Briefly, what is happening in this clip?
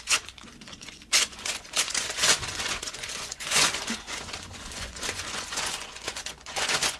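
Packaging crinkling and rustling as it is pulled and torn open by hand, in many irregular crackles.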